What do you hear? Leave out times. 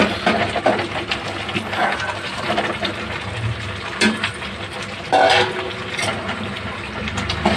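Fried potatoes being tipped from a steel bowl into thick masala gravy in a kadhai, with scattered metal clinks and knocks against the pan.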